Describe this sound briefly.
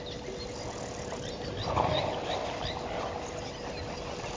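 Bush ambience at a waterhole.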